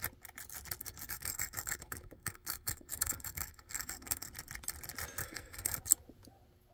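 Lock-pick rake scrubbed rapidly in the keyway of a DOM Sigma Plus euro cylinder under tension, a fast scratchy rattling of the pins that stops about six seconds in, when the cylinder has been raked into a false set. A brief voiced sound at the very end.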